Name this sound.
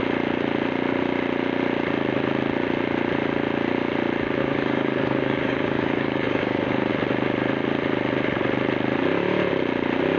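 model airplane engine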